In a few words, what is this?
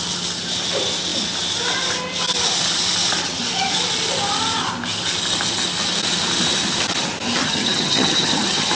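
robot rover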